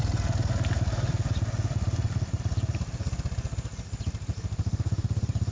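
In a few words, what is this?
motorcycle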